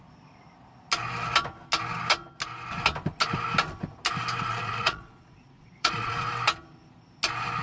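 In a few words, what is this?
electric hoist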